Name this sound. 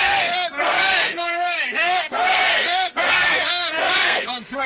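crowd chant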